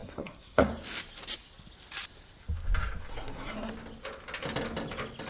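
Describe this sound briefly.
Victron MultiPlus-II inverter charger being lifted and hung onto its wall bracket: a series of sharp knocks and clicks of the metal case against the bracket.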